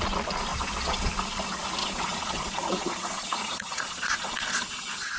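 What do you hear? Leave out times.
Liquid poured from a plastic pitcher into a plastic watering can.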